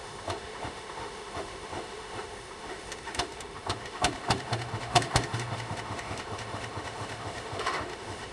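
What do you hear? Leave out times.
Lanz Bulldog 25 PS single-cylinder hot-bulb two-stroke tractor engine, just started, running with a rapid knock.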